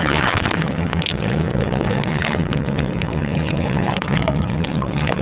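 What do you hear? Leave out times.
Steady wind rumble on the microphone over sea water.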